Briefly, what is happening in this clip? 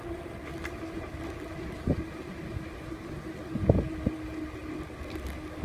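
Bicycle rolling over brick pavers, heard through a handlebar-mounted phone: a steady low rumble with scattered knocks and rattles as the wheels cross the bricks. A steady hum underneath slowly rises in pitch.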